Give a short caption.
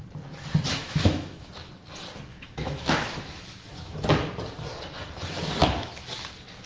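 Cardboard shipping box being opened by hand: a series of short scraping rustles and dull knocks as the taped flaps are cut free and pulled up.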